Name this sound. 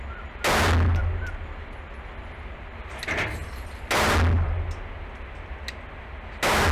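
pistol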